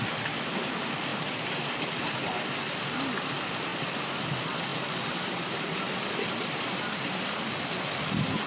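Steady rushing hiss of water from a pond aerator spraying the surface, even and unbroken. A few louder, uneven sounds come in near the end.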